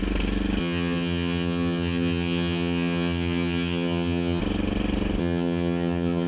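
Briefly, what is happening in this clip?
12 hp Briggs & Stratton engine on a Snapper rear-engine mower running steadily under load as the mower pushes snow with a front plow blade.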